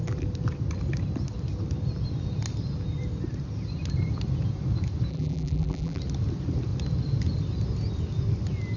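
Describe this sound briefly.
Crackling log fire: a steady low rumble with many scattered sharp pops and crackles, and a few faint high chirps.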